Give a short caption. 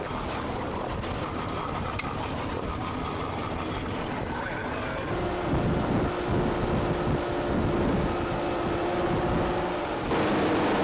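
The twin outboard engines of an RNLI Atlantic class inshore lifeboat running at speed, mixed with wind and spray noise on the boat-mounted camera.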